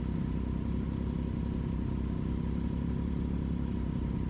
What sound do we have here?
Sound effects > Other mechanisms, engines, machines
clip prätkä (1)
Motorcycle, Supersport